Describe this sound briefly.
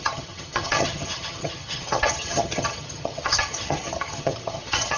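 Wooden spoon stirring oiled chunks of potato and carrot in a stainless steel mixing bowl.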